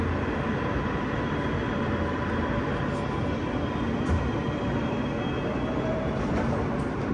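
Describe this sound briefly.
New York City subway L train running along the track, heard from inside the car.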